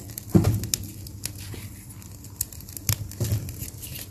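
Small kindling fire crackling in a wood stove's firebox, with many quick irregular pops and snaps and a few soft knocks.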